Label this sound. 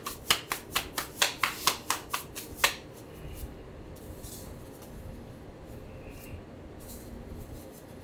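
pizza dough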